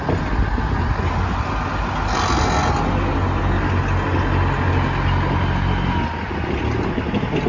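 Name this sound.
diesel train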